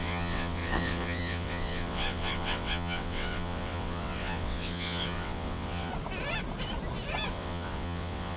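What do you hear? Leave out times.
Birds calling on and off, short high calls.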